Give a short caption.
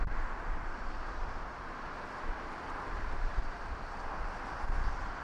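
Freight train rolling away along the line, a steady rumbling hiss from its wagons, with a heavy low rumble that swells and fades unevenly.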